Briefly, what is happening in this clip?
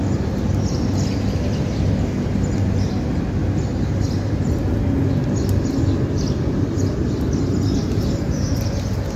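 Small birds chirping over and over over a steady low hum.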